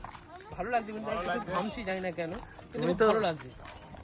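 Voices talking while walking, over a faint steady high hiss.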